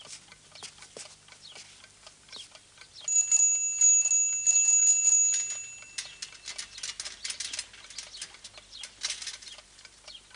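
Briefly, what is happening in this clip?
A mechanical clock ticking steadily.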